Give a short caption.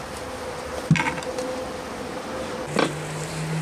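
Metal serving spoon clinking sharply against the pot and ceramic bowl while roasted liver is scooped out, about four separate knocks, with a fly buzzing steadily in the background.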